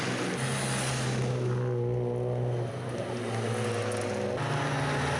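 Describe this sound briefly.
Hillclimb rally cars' engines revving hard as they climb past one after another, the pitch rising through each gear and dropping at every shift, with a few abrupt jumps from one car to the next.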